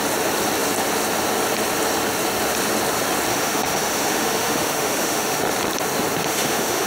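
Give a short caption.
Small fire of dry split firewood just catching over fire starters, burning with a faint steady hiss and a few sharp crackles.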